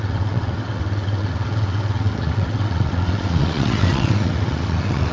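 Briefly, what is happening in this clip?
Motorcycle running steadily on the move, with a low wind rumble on the microphone.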